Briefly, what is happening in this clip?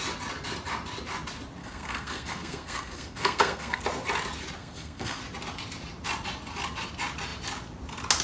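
Scissors snipping through laminated ceramic transfer paper with its plastic cover coat: a run of irregular small snips and paper rustling, with a few sharper snips now and then.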